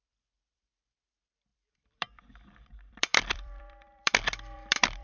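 A rapid string of shotgun shots at ducks in flight, starting a little over one and a half seconds in, some shots coming in close pairs, with ringing between them.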